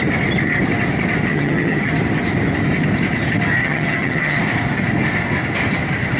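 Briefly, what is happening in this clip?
Passenger train coaches rolling along the track, a steady rumble with scattered sharp wheel clacks over the rails.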